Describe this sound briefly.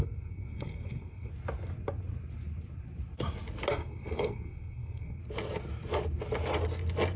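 Irregular clicks and knocks of hand tools and stiff wiring being handled at an RV's electrical distribution panel.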